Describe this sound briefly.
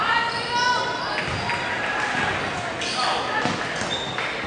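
Basketball bouncing on a hardwood gym floor, with unclear voices of players and spectators echoing through the hall.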